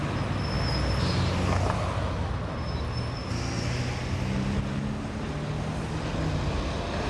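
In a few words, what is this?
truck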